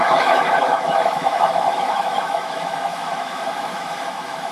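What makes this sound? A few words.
steam locomotive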